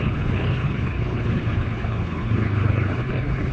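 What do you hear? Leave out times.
Suzuki KingQuad ATV engine running underway on a dirt trail, its pitch slowly rising and falling as the throttle changes.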